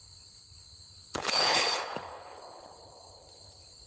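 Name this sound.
pistol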